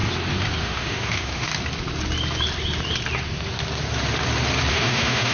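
Steady low drone of a colony of giant honeybees (Apis dorsata) buzzing over their exposed comb as it is smoked, with a brief high chirping about halfway through.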